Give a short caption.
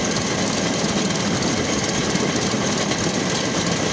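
Motorised rail track car (jigger) travelling along the line: its small engine runs steadily under load, mixed with the rumble of its wheels on the rails.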